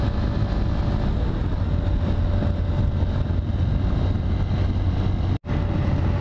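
Motorcycle engine running at a steady highway cruising speed, with wind rushing past the microphone. The sound drops out for an instant near the end.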